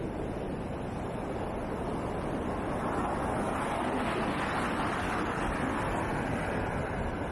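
Ocean surf breaking on a beach, a wave swelling louder about four seconds in and then washing back down, over a steady low rumble of wind on the microphone.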